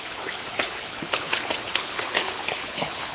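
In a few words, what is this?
knocking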